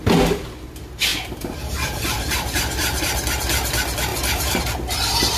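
Wire whisk stirring thick Alfredo cream sauce in a metal saucepan: steady scraping and swishing from about one and a half seconds in. A single thump comes just after the start.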